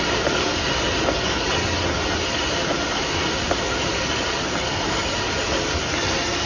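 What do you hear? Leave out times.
Toilet-paper roll band-saw cutting machine running: a steady mechanical din from the saw and conveyor, with a few light clicks.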